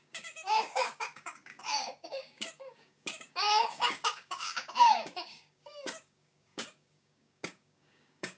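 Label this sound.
child laughter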